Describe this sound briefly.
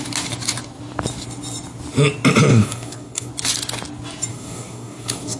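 Light clicks, scrapes and rustles of utensils and shredded chicken being put into a crunchy taco shell.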